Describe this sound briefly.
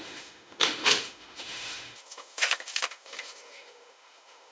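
Close-up handling sounds of small objects: a string of clicks, taps and rustles, several short clips cut together.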